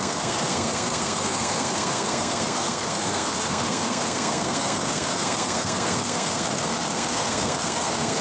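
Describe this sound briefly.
Small waterfall pouring down a mossy rock face, a steady, unbroken rush of falling water.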